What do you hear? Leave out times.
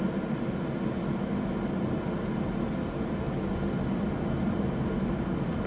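Steady engine and road drone heard inside a moving car's cabin.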